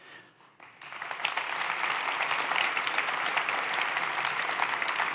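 Audience applauding, starting about a second in and quickly swelling to a steady level.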